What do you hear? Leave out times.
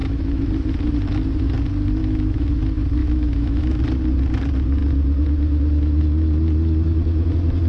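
A road vehicle's engine running while driving, over a constant low rumble.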